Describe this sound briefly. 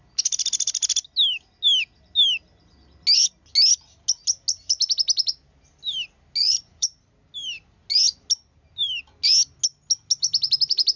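Crimson sunbird (konin) singing vigorously: rapid high trills, buzzy phrases and many sharp slurred chips in quick bursts with short gaps between them.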